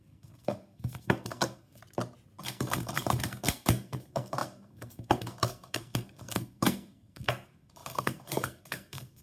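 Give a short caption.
Green plastic Speed Stacks sport-stacking cups being rapidly stacked up and down on a stacking mat: fast runs of plastic clacks and taps, in several bursts separated by short pauses.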